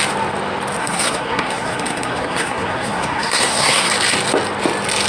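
Clear plastic cling film crinkling and rustling as it is peeled off the tops of plastic ice cream cups. It is faint at first and grows into louder crackly rustling about three and a half seconds in, with a few light ticks.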